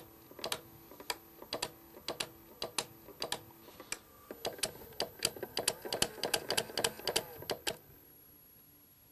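Homemade oil-dosing timer clicking: a slow DC gear motor turns a toothed Perspex disc that trips a microswitch on and off, each pulse ticking the dosing pump, over a faint motor hum. The clicks come several a second, get louder and quicker about halfway, and stop about eight seconds in.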